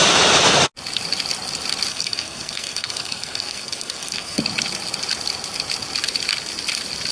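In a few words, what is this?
sea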